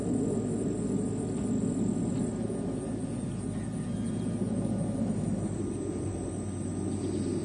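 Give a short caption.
Steady high-pitched insect chorus.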